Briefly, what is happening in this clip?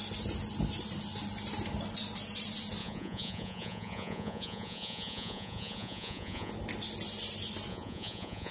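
Automatic rotary eye-drop filling and capping machine running.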